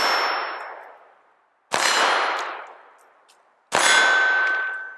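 Three .22 LR shots from a Walther P22 pistol, about two seconds apart, each followed at once by the ringing clang of a hit steel target that dies away over a second or so.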